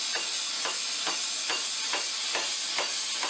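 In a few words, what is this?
torch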